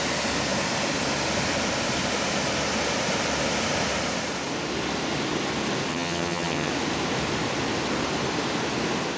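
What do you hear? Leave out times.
Alpine waterfall cascading over boulders.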